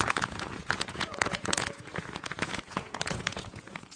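Clear plastic packaging crinkling as hands handle and pull at it: a dense run of crackles that thins out near the end.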